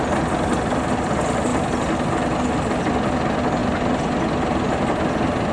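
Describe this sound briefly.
Rice combine harvester running steadily as it cuts and threshes standing rice, its engine and threshing machinery giving a dense, even drone.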